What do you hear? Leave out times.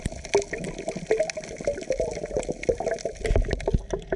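Underwater sound from a camera held below the surface among snorkellers.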